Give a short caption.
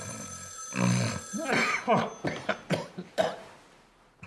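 A man snoring.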